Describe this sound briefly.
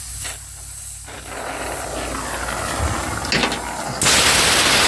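Gas-welding torch flame hissing steadily.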